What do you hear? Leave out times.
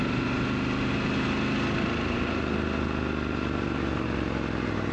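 Triumph Scrambler 1200 XC's parallel-twin engine, recorded raw from the rider's seat, pulling hard and running up through the gears.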